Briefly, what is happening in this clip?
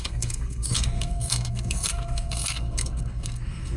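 Plastic clothes hangers clacking against each other and clicking along a clothing rack rail as shirts are pushed aside one after another, in quick irregular clicks.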